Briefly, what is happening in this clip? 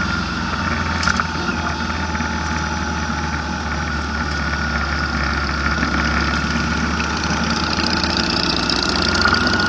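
An engine running steadily, its pitch drifting slowly up and down.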